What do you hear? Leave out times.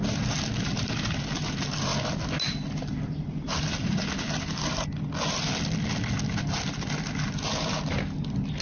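A plastic food-prep glove crinkling and rustling as a hand handles raw chicken in a stainless steel bowl.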